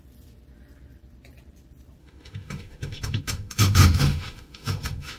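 Artificial flower picks and their plastic leaves being handled and pushed into a floral arrangement: a run of small rustles, scratches and clicks starting about halfway through, after a quiet start.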